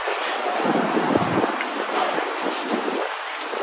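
Outdoor city street ambience: a steady, even hiss of background noise with a few faint soft taps.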